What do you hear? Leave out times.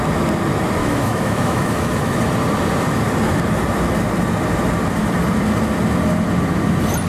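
Steady, loud running noise of a moving vehicle.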